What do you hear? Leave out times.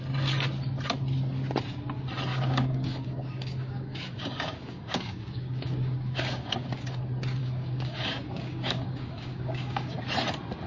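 Irregular metal clicks, clinks and scraping as a coil spring is handled on a shock absorber clamped in a threaded-rod coil spring compressor.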